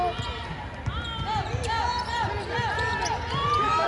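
A basketball being dribbled on a hardwood court, with sneakers squeaking repeatedly as players run and cut.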